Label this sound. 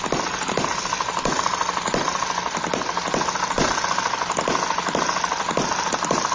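model engine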